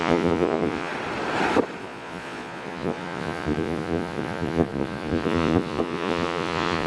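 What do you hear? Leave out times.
Wind buffeting the microphone over the rushing wash of sea water along a moving boat's hull, rising and falling in gusts.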